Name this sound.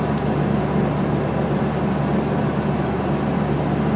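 machine hum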